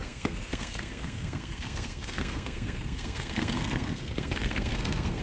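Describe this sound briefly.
Mountain bike ridden fast down a dirt forest trail: tyres rolling over dirt with wind noise on the microphone, and frequent knocks and rattles as the bike hits bumps and roots.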